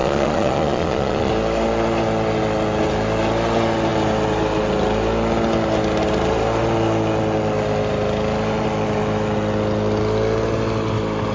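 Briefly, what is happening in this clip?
Lawn-Boy 22260 Commercial mower's two-cycle 6.5 hp Duraforce engine running steadily, its pitch wavering slightly up and down.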